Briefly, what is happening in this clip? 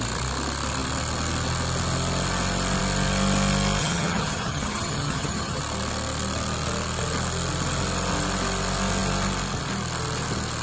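Lego vacuum engine running and turning the high-torque Lego clutch: a fast mechanical chatter over a steady hiss, its speed falling and rising a couple of times.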